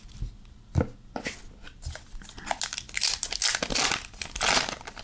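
Paper pack wrapper of a trading card pack being torn open and crinkled by hand. Small rustles and clicks of cards being handled come first; the loudest tearing comes about three to five seconds in.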